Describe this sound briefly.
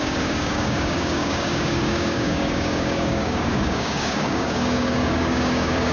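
Speedboat engine running while the boat cruises, with wind buffeting the microphone and water rushing past.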